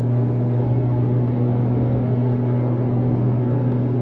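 Steady in-cabin drone of a Mitsubishi Lancer Evolution X with its turbocharged 4B11 four-cylinder cruising at highway speed: a constant low engine hum under road and wind noise.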